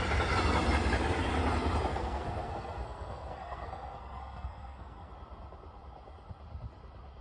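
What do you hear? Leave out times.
Electric locomotive hauling a double-deck regional passenger train passes at speed.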